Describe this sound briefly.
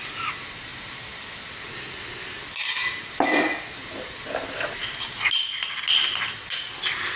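A metal teaspoon clinking against a small white ceramic ramekin as egg white is worked into icing sugar for royal icing.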